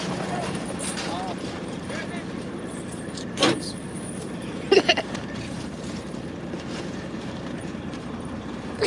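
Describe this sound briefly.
Heavy diesel truck engine idling steadily with a constant low hum.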